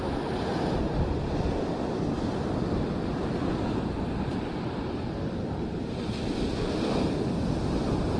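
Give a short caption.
Ocean surf breaking and washing up the beach in a steady roar, with wind buffeting the microphone.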